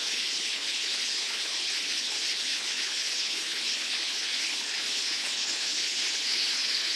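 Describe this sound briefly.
Steady outdoor background hiss.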